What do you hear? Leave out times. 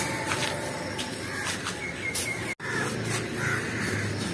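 Open-air market background noise with birds chirping now and then.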